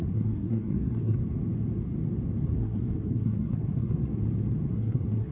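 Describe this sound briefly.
Boeing 737-800's CFM56-7B jet engines at takeoff thrust, heard inside the cabin: a loud, steady low rumble mixed with rushing air as the airliner lifts off and climbs.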